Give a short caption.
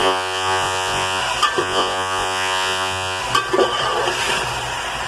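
Chicken pieces and ginger-garlic paste frying in oil in a metal pot with a steady sizzle, while a metal spoon stirs them, scraping and tapping against the pot now and then.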